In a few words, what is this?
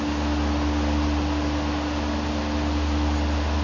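pencil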